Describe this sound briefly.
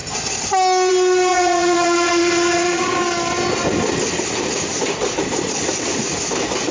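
Indian Railways WAP4E electric locomotive horn.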